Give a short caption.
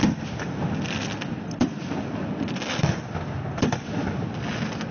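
Aerial fireworks display.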